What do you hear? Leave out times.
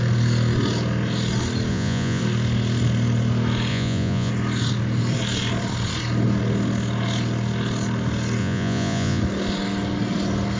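Steady motor hum made of several close pitches held level.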